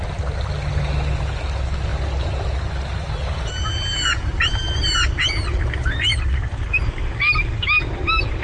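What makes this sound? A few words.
gull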